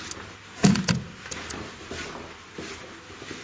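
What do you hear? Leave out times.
Scattered clicks and knocks of a handheld camera being moved about and set down.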